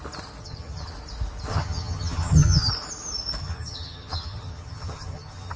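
A songbird singing: a run of repeated high, downward-slurred notes that speeds up and ends in a higher descending flourish. Footsteps on the woodland floor, with one heavier thud about two and a half seconds in.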